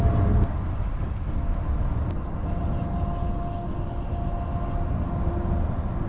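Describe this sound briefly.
Steady low rumble of highway road noise, tyres and engines, heard from a moving vehicle driving close to semi-trucks.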